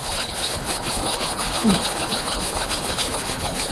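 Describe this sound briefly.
Cloth swab on a cleaning rod scrubbing back and forth inside a trumpet's valve casings and tubes: a faint, quick, repeated rubbing.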